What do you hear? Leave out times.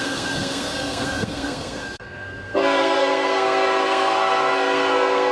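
Freight cars rolling past with steady wheel-and-rail noise and thin wheel squeal.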